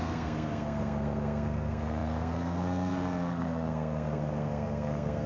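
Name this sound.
paramotor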